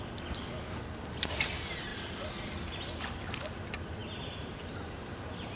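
A cast with a fishing rod and reel: two sharp clicks about one and a half seconds in, then a brief faint hiss as line pays out, and a few lighter clicks later as the reel is worked, over calm lake ambience.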